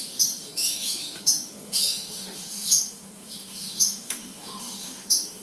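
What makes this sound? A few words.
bird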